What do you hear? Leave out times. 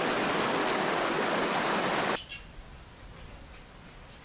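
Shallow rocky stream running.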